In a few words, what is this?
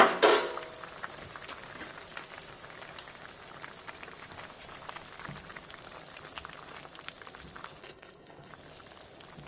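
food sizzling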